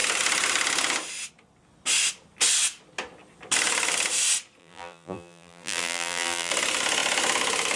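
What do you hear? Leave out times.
Air impact wrench with a socket extension hammering on a rusted bolt at the truck's frame, in trigger bursts.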